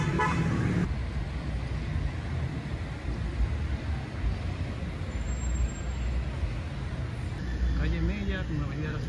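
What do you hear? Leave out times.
City street traffic: a steady low rumble of road vehicles.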